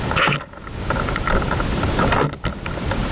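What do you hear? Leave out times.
Fire engine running with a steady high whine, under the knocks and rustles of a firefighter pulling supply hose off the hose bed.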